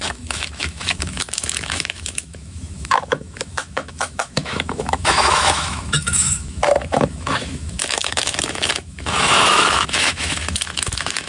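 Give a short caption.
Clear plastic snack bags and wrappers crinkling and rustling as they are handled and opened, mixed with many sharp clicks and taps from small dry treats such as sunflower seeds shifting in a bag and from hard plastic storage boxes.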